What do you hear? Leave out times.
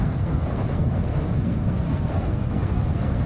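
Steady road and wind noise of a moving car, a constant low-heavy hiss that never changes.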